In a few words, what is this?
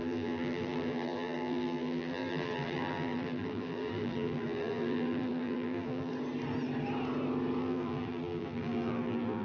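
speedboat engine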